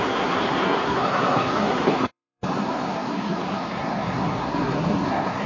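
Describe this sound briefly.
DB Cargo Class 66 diesel-electric locomotive, with its two-stroke EMD engine, running steadily as it approaches hauling a freight train of box wagons.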